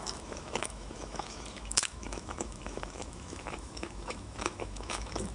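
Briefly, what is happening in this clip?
Close-up mouth sounds of a woman chewing a bite of sushi roll, many small sharp clicks and smacks throughout.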